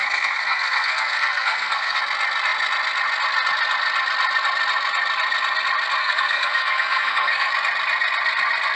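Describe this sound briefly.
Model train rolling slowly past on the track.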